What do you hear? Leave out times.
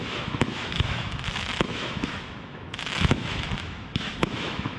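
Aerial fireworks display: a dense run of shell bursts, with rapid bangs and crackling over a continuous hiss.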